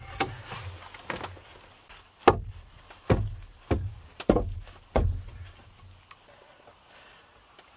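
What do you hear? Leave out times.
Hammer driving nails into a wooden plank.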